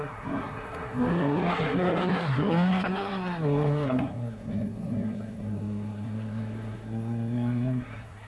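Volkswagen Golf Mk2 rally car passing close on a dirt stage, its engine revving hard under a rush of tyre and gravel noise. It then settles to a steadier, slightly falling note as it drives away, dropping off about seven and a half seconds in.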